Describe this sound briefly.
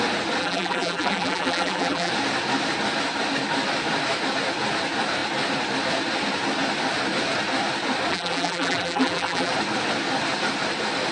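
Slat dog treadmill rolling steadily under a running dog, its slats rattling in a continuous train-like clatter.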